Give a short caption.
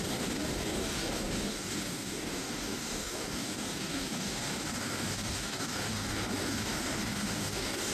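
Engines of a large sportfishing yacht running at speed: a steady rumble mixed with rushing wind and water.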